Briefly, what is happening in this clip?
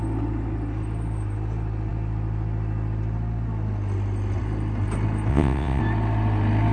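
Bobcat 751 skid steer loader's diesel engine running steadily.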